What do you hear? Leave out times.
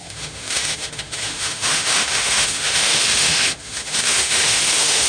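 Packaging wrap crinkling and rustling as it is pulled off clear acrylic organizer panels.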